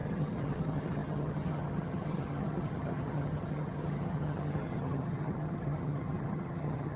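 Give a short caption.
Car cabin road noise while driving.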